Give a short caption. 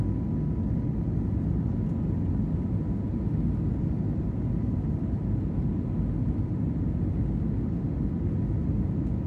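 Jet airliner at takeoff power heard from inside the passenger cabin: a loud, steady deep rush of engine and air noise with a thin, steady high whine over it.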